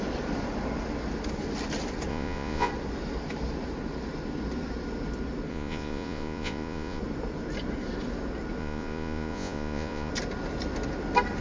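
Steady low hum of traffic and outdoor ambience coming in through open car windows, with a faint steady high tone through most of it and a few small clicks.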